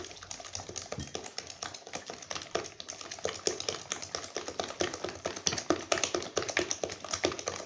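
Wire hand whisk beating eggs, sugar and oil in a plastic mixing bowl: fast, steady, rhythmic clicking and tapping of the wires against the bowl's sides.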